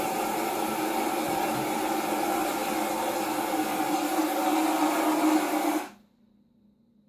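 Promixx electric mixer bottle's motor running steadily, whisking a protein shake, then switched off suddenly about five and a half seconds in.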